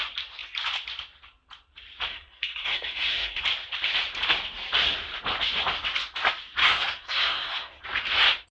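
Dry fallen leaves rustling and crackling in quick, irregular bursts as macaques scramble and drag an infant through the leaf litter. The sound cuts off suddenly near the end.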